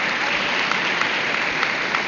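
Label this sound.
applause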